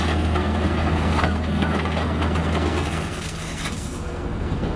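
Road roller's diesel engine running steadily over crunching gravel; about three seconds in the engine hum drops away, leaving shovels scraping and crunching through crushed stone.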